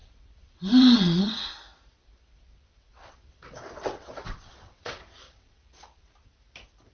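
A woman's breathy, voiced sigh about half a second in, its pitch wavering up and down, followed by faint scattered clicks and rustles.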